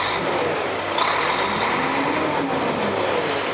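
Volvo FH16 750's 16-litre straight-six diesel idling, heard from inside the cab as a steady low engine hum.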